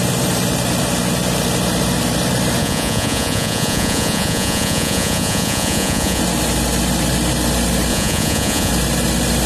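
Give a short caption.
Mahindra 595 DI tractor's diesel engine running under load as it hauls a loaded trolley through mud.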